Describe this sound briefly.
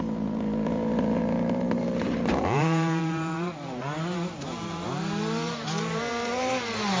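Zenoah 26cc two-stroke engine of a 1/5-scale FG Mini Challenge RC car, revving up and dropping back again and again as the car accelerates and brakes around the track.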